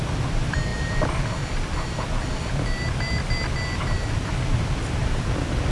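Paragliding variometer beeping: one held tone about half a second in, then a run of short beeps stepping slightly higher in pitch around the middle, the audio signal of climbing in lift. Under it, a steady low rumble of wind on the microphone.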